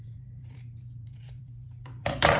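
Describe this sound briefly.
Fabric scissors cutting through folded felt, a string of quiet snips.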